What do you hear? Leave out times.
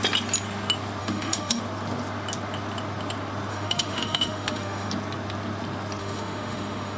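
Scattered metal clinks and knocks as an aluminium tube is set in a metal lathe's three-jaw chuck and the chuck key is turned to tighten the jaws.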